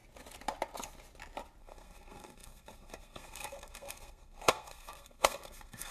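Cardboard and paper toy packaging being handled: the card insert slides and flexes with scattered light scrapes and clicks, and two sharper snaps come about four and a half seconds in. Near the end it turns into loud, continuous paper crinkling.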